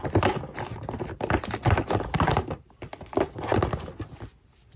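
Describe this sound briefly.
Plastic lotion bottles and jars clattering and knocking together as they are packed back into a plastic storage drawer.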